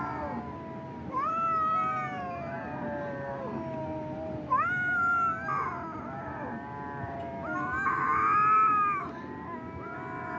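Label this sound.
cat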